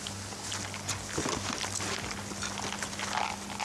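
Footsteps and rustling of someone walking through dry grass and weeds: irregular short crunches and brushing sounds, over a faint steady low hum.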